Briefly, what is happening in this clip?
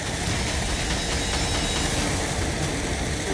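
Steady rush of water pouring from a drain outlet down a concrete wall into a canal, over a low rumble.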